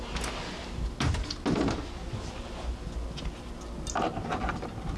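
Knocks and bumps of handling, as a wall mirror is lifted down and a small metal wall-safe door behind it is opened. There is a close pair of knocks a little over a second in, the second the loudest, and another knock about four seconds in.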